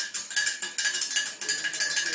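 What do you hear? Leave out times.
Homemade wind-driven bird-scaring pinwheel clattering as it spins: a rapid, uneven run of metallic clacks with a steady ringing note.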